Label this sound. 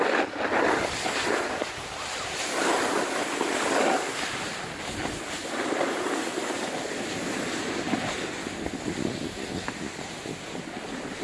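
skis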